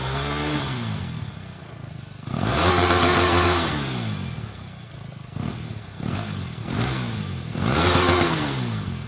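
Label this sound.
motorcycle engine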